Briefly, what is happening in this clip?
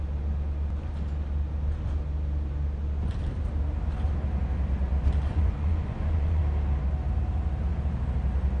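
Scania Omnidekka double-decker bus heard from inside the cabin, its engine being thrashed at high revs.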